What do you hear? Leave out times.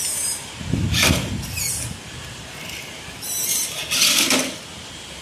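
Traxxas TRX-4 RC crawler climbing over rock: short spells of electric motor and gear whir that rise and fall with the throttle.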